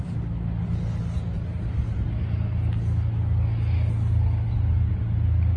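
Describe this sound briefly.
Piston engines of light single-engine propeller aircraft idling: a steady low drone.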